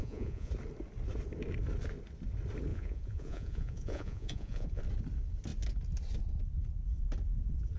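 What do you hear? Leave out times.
Wind buffeting the microphone.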